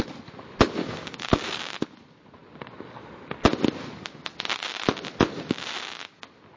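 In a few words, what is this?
firework battery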